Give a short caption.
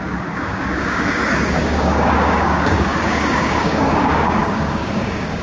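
A motor vehicle passing by.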